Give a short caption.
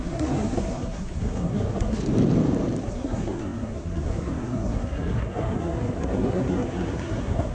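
Wind buffeting an action camera's microphone as a snowboarder rides through powder snow: a loud, steady rush that swells now and then.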